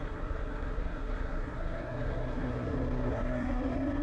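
Honda CBR250 motorcycle engine running at low speed, its note rising slightly and getting a little louder in the last two seconds as it pulls along.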